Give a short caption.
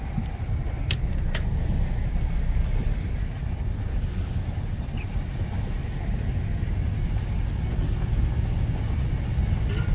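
Mitsubishi L200 pickup driving slowly over a rough green lane, heard from inside the cab: a steady low engine and road rumble.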